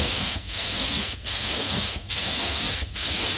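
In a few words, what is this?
spray gun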